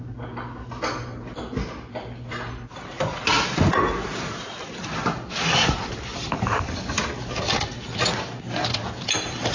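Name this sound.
handling noise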